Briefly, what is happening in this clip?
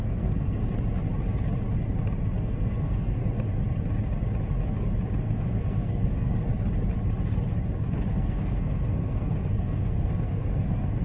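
Steady road noise heard inside a moving truck cab: a low, even rumble of engine and tires on the road, with no breaks.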